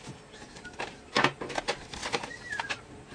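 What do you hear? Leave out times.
Irregular clicks, knocks and rattles of plastic parts as the mechanism of a disassembled Epson L120 inkjet printer is handled and worked on.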